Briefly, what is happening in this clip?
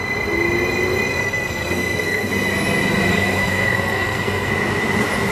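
Stadler FLIRT electric multiple unit (NSB Class 75) pulling out and accelerating away.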